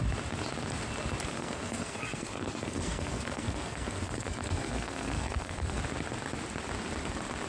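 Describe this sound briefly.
Light rain falling on wet pavement, a steady hiss dotted with small drop ticks.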